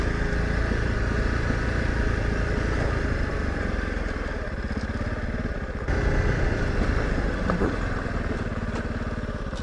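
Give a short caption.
Honda CRF300 Rally's single-cylinder four-stroke engine running steadily as the motorcycle rides a rough dirt track, with a few short knocks.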